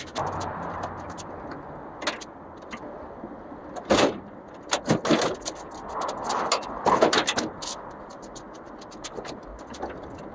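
Knocks, clunks and scrapes of a 1969 Ford F100 pickup bed being lowered with a lift and settled onto the frame, with small clicks throughout and the loudest knocks bunched in the middle.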